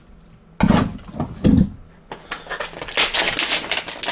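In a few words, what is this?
cardboard box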